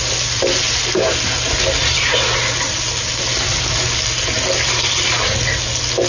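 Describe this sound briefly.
Chicken thigh pieces with chopped onion, garlic and ginger sizzling in oil in a nonstick frying pan, a steady hiss. A few light clicks come from the slotted spatula stirring them against the pan.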